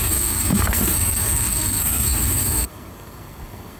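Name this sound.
insects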